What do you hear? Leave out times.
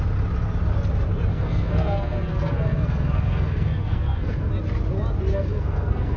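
Busy outdoor fair din: a steady low rumble of vehicle engines under crowd chatter.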